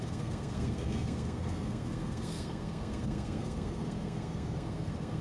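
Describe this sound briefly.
Car driving, heard from inside the cabin.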